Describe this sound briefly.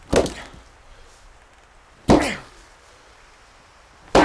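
Axe chopping wood on a chopping block.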